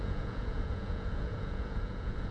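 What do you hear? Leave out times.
KTM 390's single-cylinder engine running steadily at road speed under heavy wind rush on the microphone.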